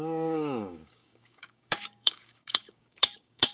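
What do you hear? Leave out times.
Metal spoon clinking and scraping against a ceramic bowl and eggshell while scooping soft-boiled egg.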